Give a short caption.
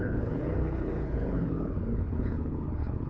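Suzuki V-Strom adventure motorcycle's engine running as the bike pulls away and rides out onto the street, its note rising and falling with the throttle.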